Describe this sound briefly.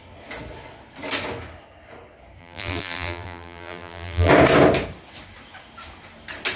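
LED channel strip being pressed by hand up against the underside of a kitchen wall cabinet: scattered knocks and scrapes of the strip against the cabinet.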